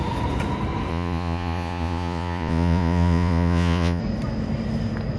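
Sydney Metro Alstom Metropolis train pulling away, its traction motors whining and rising steadily in pitch as it accelerates. The whine cuts off abruptly about four seconds in, leaving a steady low hum.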